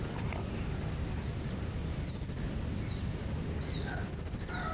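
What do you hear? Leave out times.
Outdoor insect chorus: a steady high-pitched drone of insects.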